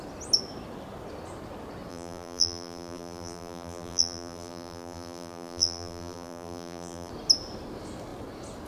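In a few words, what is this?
towhee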